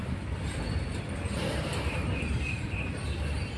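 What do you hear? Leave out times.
Goods train of covered wagons rolling past: a steady rumble of wheels on rail.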